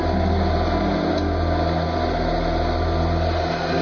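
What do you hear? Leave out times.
Central Machinery wood lathe running steadily, with a hand-held turning tool cutting the spinning workpiece.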